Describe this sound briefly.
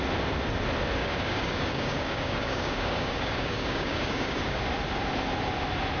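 A steady, even background noise with a low rumble, like open-line hiss on a remote video link.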